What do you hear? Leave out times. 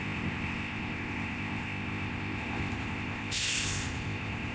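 Automatic 8-litre water filling line running with a steady hum, broken by four short hisses of air.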